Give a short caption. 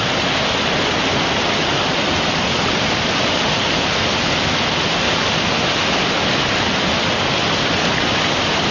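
Loud, steady rush of a waterfall and the churning rapids below it.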